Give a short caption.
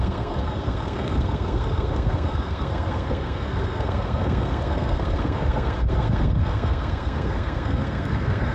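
Jet airliner's engines heard across the airfield.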